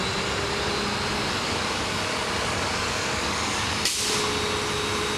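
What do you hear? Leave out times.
Garbage truck running.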